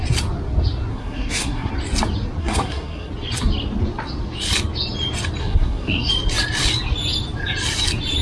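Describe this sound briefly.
A large knife chopping the husk of a young coconut: a quick, irregular series of sharp chops as the husk is pared away.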